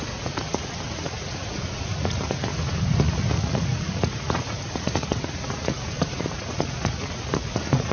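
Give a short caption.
Heavy rain falling steadily on tree leaves, with many individual drops landing close by as sharp taps.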